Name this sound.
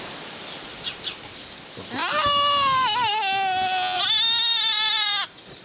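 goat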